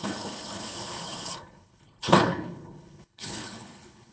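A power screwdriver runs steadily for about a second and a half, driving in a screw that holds a Samsung dryer's steam water valve. A sharp knock comes about halfway through, and a softer one follows near the end.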